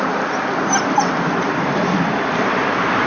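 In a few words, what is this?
puppy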